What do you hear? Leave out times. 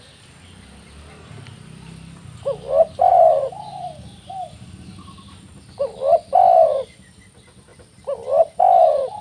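Spotted dove (tekukur) cooing.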